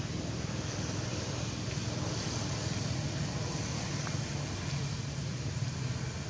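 A steady low rumble with a hiss over it, with no distinct animal calls.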